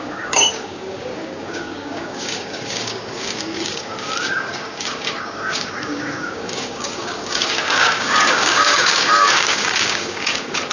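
Butter paper rustling and crinkling as it is handled and folded over a ball of filled dough, loudest and busiest in the last few seconds. A single sharp click comes about half a second in.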